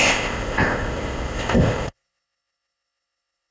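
A few short handling clicks and knocks, three or four spaced about half a second to a second apart over a faint hum. The sound cuts off abruptly to dead silence about two seconds in.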